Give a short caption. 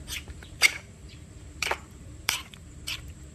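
A metal spoon clinks and scrapes against a ceramic plate while tossing raw chicken pieces in flour, giving sharp clicks at irregular intervals.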